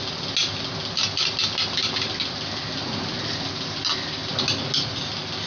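A metal spoon clicking and scraping against a stainless-steel pot as yogurt is spooned into the curry, a dozen or so short sharp taps in small clusters, over a steady hiss from the mutton curry boiling in the pot.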